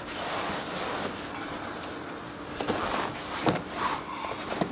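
Towels rustling as they are dragged off a car's rear parcel shelf and bundled up, with a few soft knocks.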